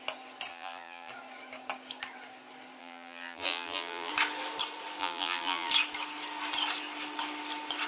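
Chicken pieces frying in oil in a metal karahi while a metal spoon scrapes and clinks against the pan as they are stirred. The sizzle gets louder about three and a half seconds in.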